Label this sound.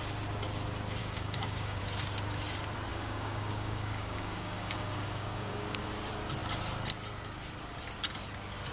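pump impeller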